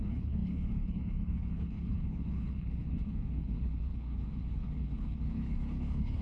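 Ducati Multistrada Pikes Peak motorcycle engine and exhaust running steadily under way, with wind rushing past. The engine pitch starts to climb near the end.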